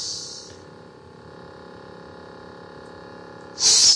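Lightsaber replica's sound board set off by its touchy activation switch: a loud hiss fades away in the first second, then a steady electric hum made of several tones, then a short loud hiss near the end.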